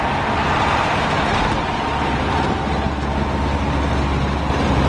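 Engine and road noise heard from inside a vehicle's cab while it drives on a dirt road: a steady low drone that grows a little heavier about two seconds in.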